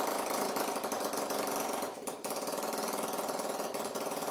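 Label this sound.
motorcycle engine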